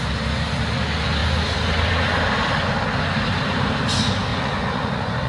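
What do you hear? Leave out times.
Road traffic.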